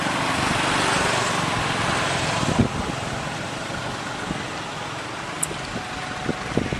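A motor vehicle running close by, its noise dropping away about two seconds in, then a few light clicks.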